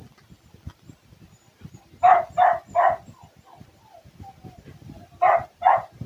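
A dog barking in short bursts: three quick barks about two seconds in, then two more near the end.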